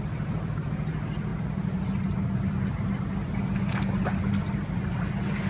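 A motor running steadily with a low, even hum, and a few faint clicks about three and a half seconds in.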